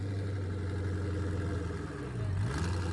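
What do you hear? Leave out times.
Koenigsegg Agera RS twin-turbo V8 engines running at low speed with a steady, even note.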